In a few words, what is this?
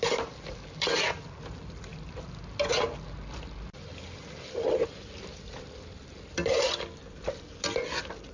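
stirring pot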